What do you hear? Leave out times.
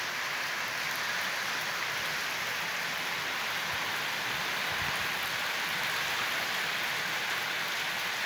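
Steady rain falling, an even hiss that holds without a break.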